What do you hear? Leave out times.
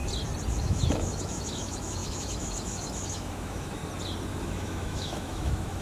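Baya weaver calling.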